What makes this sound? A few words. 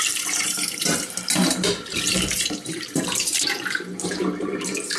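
kitchen tap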